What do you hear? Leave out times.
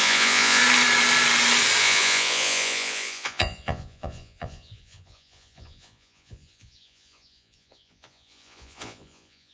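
Angle grinder cutting through the weld of a steel bracket clamped in a vise.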